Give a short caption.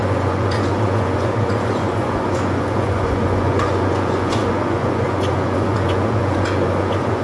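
Scattered light clicks and taps of fingers and rice against a plate while eating by hand, over a steady low hum and hiss.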